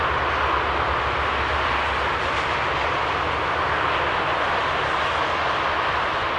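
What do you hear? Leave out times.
Steady noise of motorway traffic.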